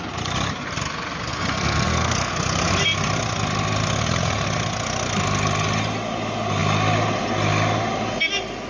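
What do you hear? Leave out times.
Tractor diesel engine labouring under heavy load as a Mahindra Arjun 555 with a rotavator tries to drive out of deep paddy-field mud, its pitch rising and falling again and again.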